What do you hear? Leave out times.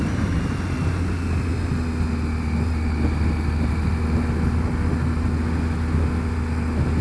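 Triumph Street Triple three-cylinder motorcycle engine running on the move.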